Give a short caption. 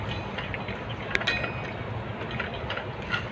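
Stainless-steel cat food bowls clinking as they are knocked and shifted while cats eat from them.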